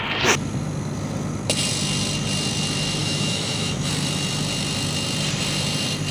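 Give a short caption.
Laser cutting machine at work cutting an acrylic sheet: a steady machine hum with an airy hiss on top.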